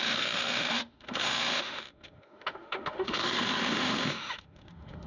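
Cordless impact wrench (Milwaukee M12 Fuel) hammering on the bolts that hold a Rhino Box fifth-wheel pin box, in several bursts: a long run of about a second and a half, a shorter one, a couple of brief blips, then another run of over a second, with short pauses between. This is the pin box bolts being broken loose for removal.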